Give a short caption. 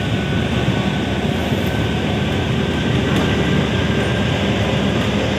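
ED4M electric multiple unit running on the line, heard from aboard: a steady rumble of wheels on track with a faint whine over it and occasional rail-joint knocks.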